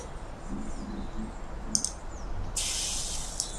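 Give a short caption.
Birds chirping over a steady low hum, with a few sharper taps among them.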